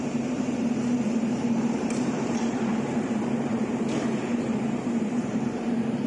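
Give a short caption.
Steady, loud mechanical hum with a constant low drone, unchanging throughout, from running machinery.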